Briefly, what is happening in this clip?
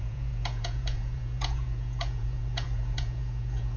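Light, irregularly spaced clicks of a computer mouse's scroll wheel as a web page is scrolled.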